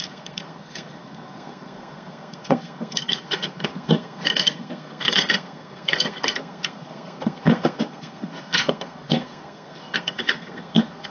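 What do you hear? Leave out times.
Hand tools on a car's front suspension: metal clinks of wrenches and sockets, with runs of rapid ratchet clicking as a suspension nut is tightened while its stud is held with a 10 mm wrench.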